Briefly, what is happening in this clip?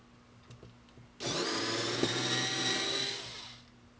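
Cordless electric screwdriver backing out the square-drive screws of a vending mechanism's back plate.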